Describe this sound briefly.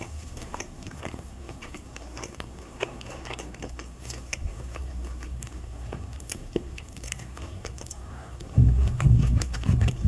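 A person chewing a mouthful of food with closed lips, picked up close to the microphone: a steady run of small mouth clicks and smacks.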